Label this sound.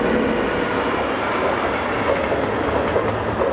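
freight train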